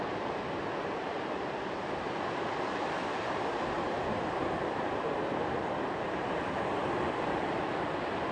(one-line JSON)
{"title": "Centro Comercial Oasis, P.º del Faro, Maspalomas, Las Palmas, Spain - Waves on the beach", "date": "2021-12-11 16:17:00", "description": "Just the very soft white-noise sound of waves on the beach on our holiday last December. Found myself wondering where this recording was, and remembering the peace of just sitting by the sea and listening to its sighs. It was an amazing sunset at 5pm and we waited and watched while the last of the light sank away behind the waves. It was a holiday, so no fancy heavy equipment - just my trusty EDIROL R-09, still going strong.", "latitude": "27.74", "longitude": "-15.59", "altitude": "7", "timezone": "Atlantic/Canary"}